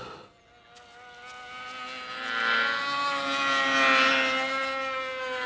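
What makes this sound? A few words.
engine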